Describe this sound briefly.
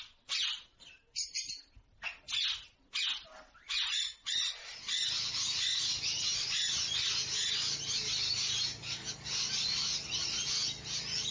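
Rose-ringed parakeet giving short, harsh squawks in quick runs with short pauses between.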